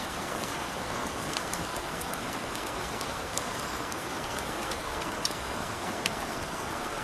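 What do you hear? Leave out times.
Gentle, steady rain hissing evenly, with scattered single drops ticking sharply on top.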